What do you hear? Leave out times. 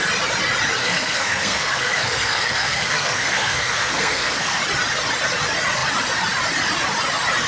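Water falling over a concrete dam spillway into the river: a steady, even rushing of falling water.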